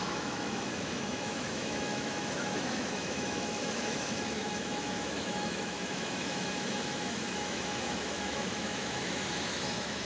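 Indian Railways WAG-9 electric locomotive passing close by, a loud steady rumble of wheels and running gear with a faint steady whine over it.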